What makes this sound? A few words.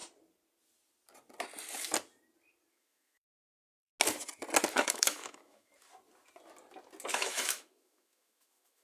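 plastic packaging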